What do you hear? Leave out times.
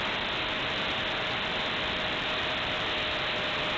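Air rushing hard over an onboard camera's microphone on an RC flying wing in flight, with the steady whine of its electric pusher motor holding one pitch at constant throttle.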